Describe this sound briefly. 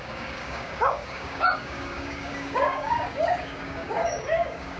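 Dog barking in short, sharp barks and yips scattered throughout.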